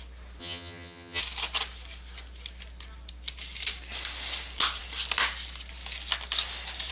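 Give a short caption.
A taped cardboard shipping case being opened by hand: tape tearing, cardboard flaps rustling and scraping, and several sharp taps and knocks as the sealed card boxes inside are pulled out and stacked.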